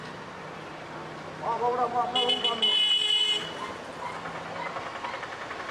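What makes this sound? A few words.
car horn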